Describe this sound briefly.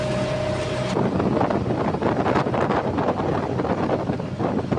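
JCB 3DX backhoe loader's diesel engine running steadily at road speed, heard from inside the cab, with a steady whine over the engine note.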